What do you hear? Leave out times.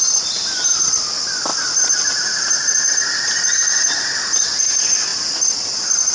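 Steady, high-pitched chorus of rainforest insects.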